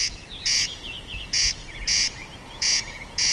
Soundscapes > Nature
corncrake and other night birds recorded with Zoom H1n